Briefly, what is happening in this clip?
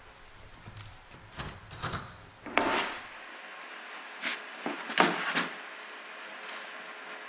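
Clamps and a wooden batten handled on a fiberglass-and-foam bulkhead while it is adjusted plumb.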